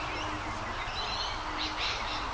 Melbourne General Cemetery, a weekday afternoon
A stereo recording of a weekday afternoon at Melbourne General Cemetery (Victoria, Australia), in the suburb of Carlton North or Princes Hill. There are some birds, a plane flying overhead. It was recorded using a Sony PCM-D50's built-in stereo microphones and has had light noise reduction applied (De-Wind, RX8).
This recording was taken in August 2021 on unceded Wurundjeri land, which belongs to the Woi Wurrung people of the Eastern Kulin nations. I acknowledge their sovereignty and pay my respects to their elders and all First Nations people.
wurundjeri, narrm, atmos, woi-wurrung, naarm, australia, ambiance, city, field-recording, ambience, melbourne, carlton, cemetery